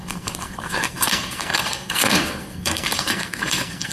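Clear plastic packaging of a squid jig being opened by hand: scattered plastic clicks and crinkles, the loudest about two seconds in.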